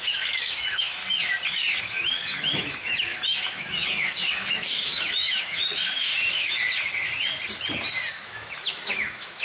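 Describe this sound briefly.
Birds singing in a dense chorus: many quick high chirps overlapping without a break.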